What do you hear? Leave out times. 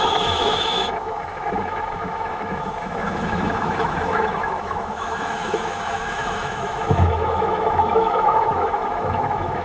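Underwater recording with a scuba diver's breathing.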